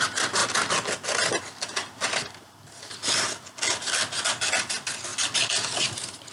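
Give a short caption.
Large scissors cutting a circle out of black construction paper.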